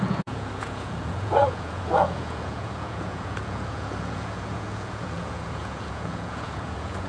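A dog shut inside a parked car giving two short barks about one and a half seconds in, over a steady low hum.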